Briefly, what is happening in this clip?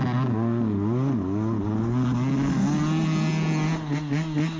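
Dirt bike engines revving up and down repeatedly, loud throughout.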